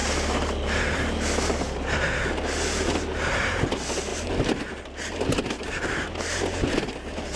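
Chinese scooter's engine running under throttle as it is ridden across snow, picked up by a helmet-mounted camera, with a hiss that swells roughly once a second.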